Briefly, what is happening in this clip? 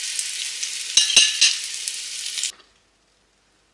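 Buns frying in oil in a pan: a steady sizzle that grows louder.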